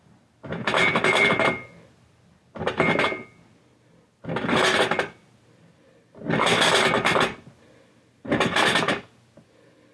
Table, plates, and cup and carafe shaking. Could be used for being knocked into or someone grabbing the table.